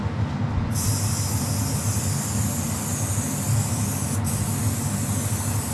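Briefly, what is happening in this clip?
Aerosol spray can spraying onto a steel frame tube.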